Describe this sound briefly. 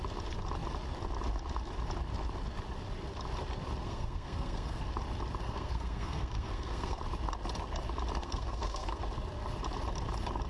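Wind buffeting the microphone of a bicycle-mounted camera while riding, with the rumble of bicycle tyres on a dirt road.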